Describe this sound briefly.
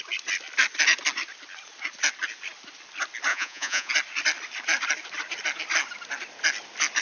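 A flock of mallard ducks feeding on seed.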